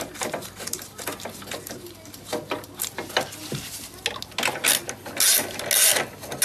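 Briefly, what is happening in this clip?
Ratchet wrench clicking in quick runs as its handle is swung back and forth, undoing the bolts of a moped's rear footrest bracket.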